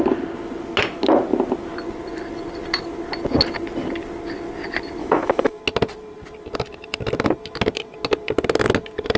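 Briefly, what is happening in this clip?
Steel parts of a three-jaw lathe chuck being taken apart by hand, clinking and clacking against each other and the bench: bevel pinions, jaws, body and scroll plate.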